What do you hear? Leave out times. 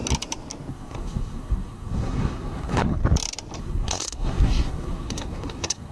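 Socket ratchet clicking in short runs while an E12 external Torx seat-belt anchor bolt is backed out of a car seat, with a few sharp metal clicks and clinks in between.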